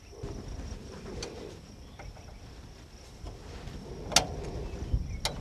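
Two sharp metal clicks about a second apart near the end, as a wrench goes onto and works the billhook tension nut of a baler knotter. Under them is a faint, steady, high-pitched hum.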